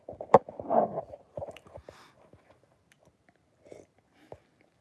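A person sipping and swallowing a drink from a glass, with a sharp click about half a second in followed by small wet mouth and swallowing sounds.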